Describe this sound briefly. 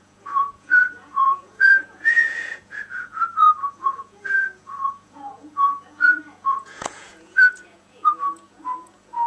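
A man whistling an idle tune through pursed lips: a long string of short notes that wander up and down.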